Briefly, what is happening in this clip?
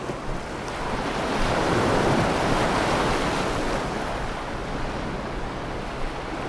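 A rushing wash of noise like surf on a shore.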